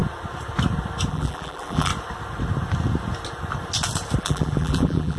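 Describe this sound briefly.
Close-miked chewing and lip-smacking while eating king crab, in an irregular run of soft wet pulses. Scattered sharp clicks and crackles come from the crab-leg shell being pulled apart by hand.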